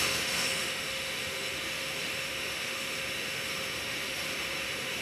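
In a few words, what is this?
table saw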